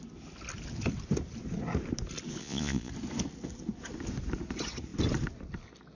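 Wind buffeting the microphone and water splashing against a kayak hull, with irregular knocks and splashes, the sharpest about a second in and again about five seconds in.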